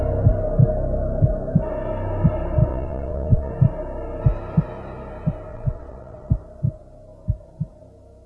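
Soundtrack heartbeat effect: paired low thumps, about one pair a second, over a sustained droning hum. The whole fades out slowly and stops just before the end.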